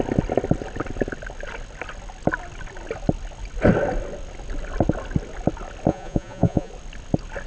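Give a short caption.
Muffled underwater sound of water swirling and sloshing around a submerged camera, swelling and fading, with many irregular sharp clicks and knocks.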